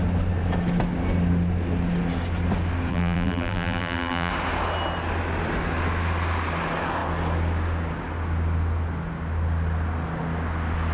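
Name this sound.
tram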